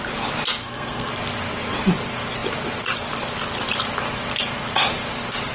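Close-up mouth sounds of eating chicken wings by hand: wet lip smacks and chewing clicks at irregular intervals, a few of them sharp and loud.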